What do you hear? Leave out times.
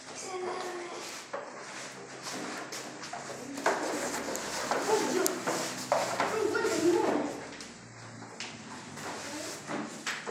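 Children's voices talking and calling out over one another, mixed with frequent light clicks and knocks of plastic toy pieces and foam puzzle mats being handled.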